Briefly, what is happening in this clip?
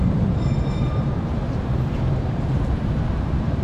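Steady, loud low rumble with hiss.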